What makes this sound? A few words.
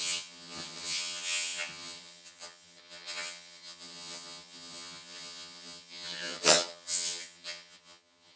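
ratchet spanner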